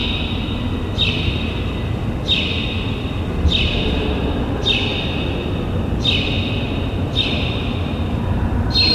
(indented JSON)
{
  "title": "bird and motion sensor in gym, Vaike-Oismae Tallinn",
  "date": "2011-07-09 15:00:00",
  "description": "gym hall of a former school. only a bird and a motion sensor beep can be heard.",
  "latitude": "59.42",
  "longitude": "24.64",
  "altitude": "16",
  "timezone": "Europe/Tallinn"
}